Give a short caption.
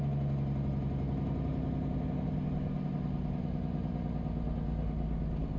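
Inside a semi-truck cab at highway speed: the diesel engine and road noise rumble steadily.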